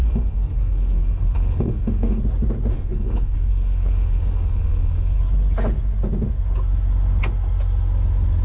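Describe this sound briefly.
Car driving on the road: a loud, steady low rumble of engine and road noise, with a few short knocks and bumps.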